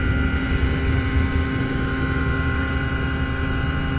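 TL-32 Typhoon ultralight's engine and pusher propeller running steadily in cruise flight. The sound is heard from the open cockpit, with a rumbling low wind buffet under the engine's drone.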